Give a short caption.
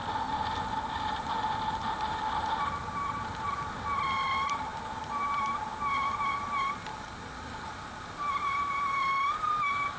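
A high whine from the e-bike.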